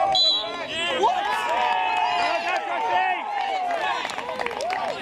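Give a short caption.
Several voices shouting and calling out over one another, with no clear words, across an open sports field.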